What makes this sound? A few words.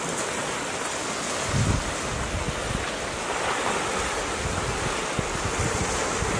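ocean waves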